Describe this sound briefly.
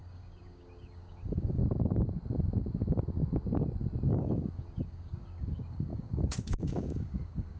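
Three shots from a .22 calibre FX Dreamline PCP air rifle with a 700 mm slug liner, firing 17.5-grain slugs.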